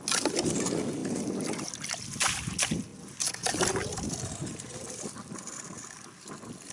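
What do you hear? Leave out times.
Metal ice skimmer scooping slush and ice chips out of an ice-fishing hole: water sloshing and dribbling through the scoop, with irregular scrapes and clicks of metal against ice.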